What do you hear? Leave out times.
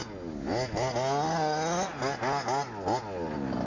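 HPI Baja 5T 1/5-scale RC truck's two-stroke gas engine revving up and down in quick throttle bursts.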